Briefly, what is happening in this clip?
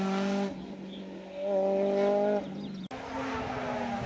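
Rally car engines revving hard as the cars pass one after another, the pitch climbing and breaking off through quick gear changes, dropping on lift-off into bends. The first pass is a Honda Civic rally car.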